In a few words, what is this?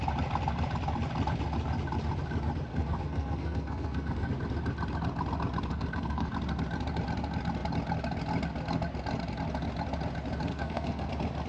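engine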